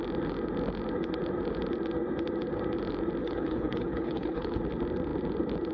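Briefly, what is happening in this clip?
Road bike riding noise: a steady hum and rush of tyres on asphalt and wind, picked up by a camera on the bike.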